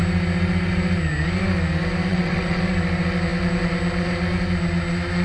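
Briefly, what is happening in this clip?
Walkera QR X350 quadcopter's brushless motors and propellers humming steadily, heard close up from its onboard camera, with three brief dips in pitch.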